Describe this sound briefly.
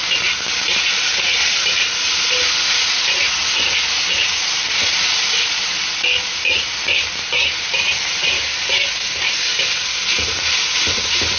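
Beef slices and minced garlic sizzling in a hot wok while a metal slotted spatula scrapes and turns them, the scraping coming in quick runs of strokes.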